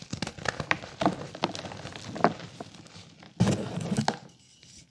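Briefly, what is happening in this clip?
Chunks of gym chalk being squeezed and crushed by hand, crunching and crumbling into powder in irregular bursts with sharp cracks and short pauses between squeezes.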